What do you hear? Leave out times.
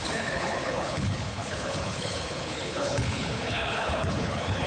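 Basketball bouncing on a hardwood gym floor as it is dribbled upcourt, with short high squeaks from sneakers and players' voices echoing in the hall.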